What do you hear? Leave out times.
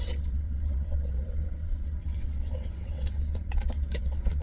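A person eating rice and breaded chicken bites with a wooden fork: chewing, with scattered light clicks and scrapes, over a steady low hum inside a car.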